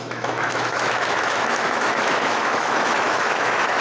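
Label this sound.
crowd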